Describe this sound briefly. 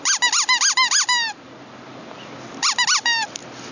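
Rubber squeaky toy squeezed again and again during a tug game with a small puppy.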